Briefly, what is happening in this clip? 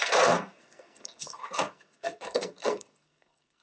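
Board game components being handled in their box.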